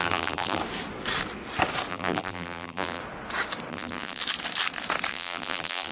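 Plastic wrapping of a sealed trading-card box and then a foil trading-card pack being crinkled and torn open by hand. The wrapper crackles in quick irregular rips that grow dense in the last few seconds.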